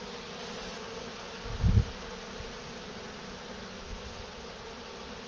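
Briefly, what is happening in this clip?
Honeybees buzzing steadily in a continuous hum around an opened hive.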